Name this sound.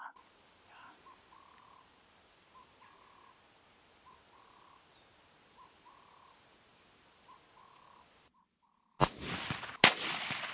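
rifle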